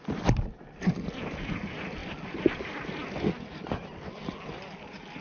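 Knocks and bumps on a plastic fishing kayak, the first and sharpest a little under half a second in, over a steady rush of wind and water.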